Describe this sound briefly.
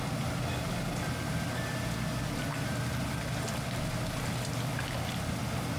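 Restaurant kitchen background: a steady low rumble.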